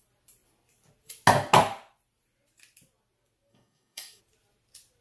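Scissors snipping into a plastic candy packet: two loud snips close together about a second in, then a few faint crinkles as the packet is handled.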